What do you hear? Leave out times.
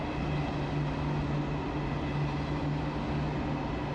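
KTX high-speed train pulling in along the platform and rolling slowly past to a stop, with a steady low hum and rumble.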